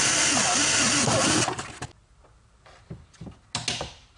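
Cordless drill boring a hole through a plywood bulkhead, its motor pitch wavering as the bit cuts, stopping about one and a half seconds in. A few sharp clicks follow near the end.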